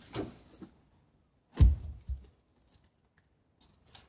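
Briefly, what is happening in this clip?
Heavy pine log rounds being unloaded from a kei truck bed and set down on a stack.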